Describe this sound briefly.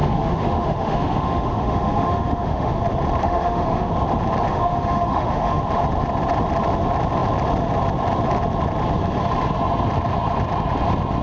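Steady rush of wind over the camera microphone with tyre and road noise, from a road bike at speed on a paved descent.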